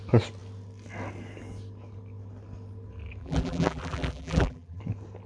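Someone chewing a mouthful of soft frozen Vimto ice pop: a cluster of wet chewing noises lasting about a second, a little past halfway.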